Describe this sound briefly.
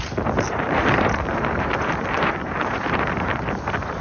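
Strong gusty wind buffeting the microphone over the noise of a trolling boat, a loud rough rumble that swells and eases.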